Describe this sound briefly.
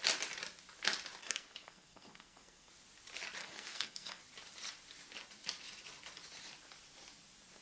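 Thin plastic bags crinkling and rustling as they are handled, in three stretches with short pauses between them.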